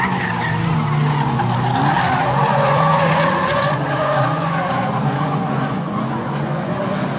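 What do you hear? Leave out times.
Several 1600cc Production Hot Rod race cars lapping an oval track, their engines revving up and down as they brake and accelerate. The noise swells loudest each time the pack comes past.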